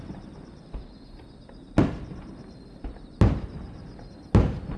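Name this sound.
fireworks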